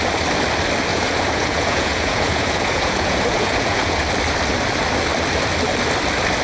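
Water running steadily into a pond over a concrete edge: a continuous, even rushing that does not change.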